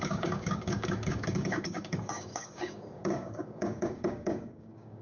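A fork stirring batter in a metal mixing bowl, clicking and scraping against the bowl quickly and steadily. About three seconds in, the stirring gives way to a handful of separate, sharper clinks of the fork on the bowl.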